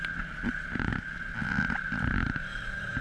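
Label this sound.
ATV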